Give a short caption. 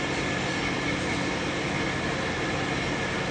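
Steady mechanical hum, even throughout.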